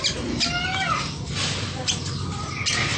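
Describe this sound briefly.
Caged sunbird calling.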